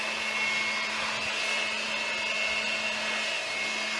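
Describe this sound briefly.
Handheld electric air blower (Perfect brand) running steadily with a high motor whine, blasting air to blow dry dust off a window air conditioner's compressor and coils.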